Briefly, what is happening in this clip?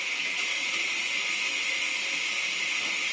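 Sawmill machinery running with a steady whir and a high hiss, with no blade biting into wood.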